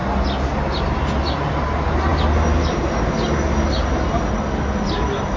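Small birds chirping, a string of short high chirps, over a steady low rumble of background noise.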